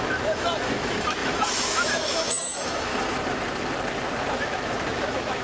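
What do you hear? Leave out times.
A mix of several voices talking over running vehicle engines in a street.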